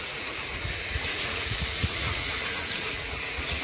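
Steady outdoor background hiss, mostly high-pitched, with faint low rumbles.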